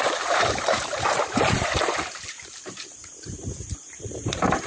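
Water splashing and sloshing for about two seconds, then quieter with scattered low knocks.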